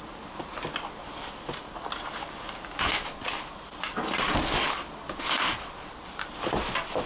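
Clothing rustling and soft scrapes and small knocks close by, from a person bending down to search the floor for a dropped item. It is faint at first, with a few light ticks, and turns into a run of short rustling bursts from about two and a half seconds in.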